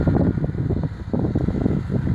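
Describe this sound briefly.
Kubota DC-70 rice combine harvester's diesel engine running steadily under harvesting load, a constant low hum.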